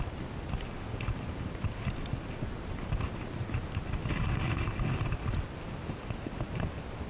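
Close handling noise as hands unhook a foam popper fly from a small largemouth bass: scattered clicks and rubbing, with a louder scuffling burst just past the middle.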